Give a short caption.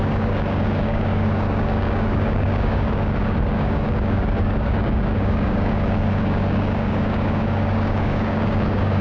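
Loud wind rush on the microphone during flight in a light aircraft, with the aircraft's engine droning at a steady pitch.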